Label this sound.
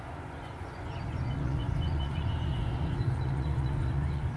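engine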